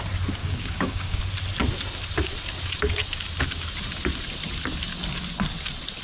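Footsteps of dogs and people on wooden stair treads and footbridge boards: irregular hollow knocks and taps, a few sharper ones among them.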